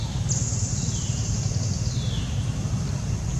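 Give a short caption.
Steady low rumble like a running engine.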